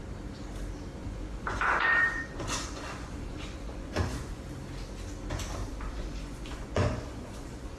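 Dishes and kitchen utensils handled at a counter: a loud clatter with a short ringing clink about two seconds in, then single knocks about four and seven seconds in, over a low steady hum.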